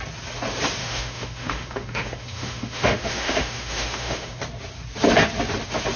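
Rustling and handling noise of purchased items being moved about, with a few short, louder knocks.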